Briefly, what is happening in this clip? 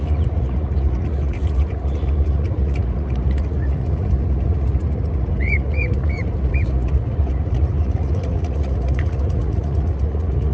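Outdoor ambience on a wet day: a steady low rumble with faint scattered ticks of light rain.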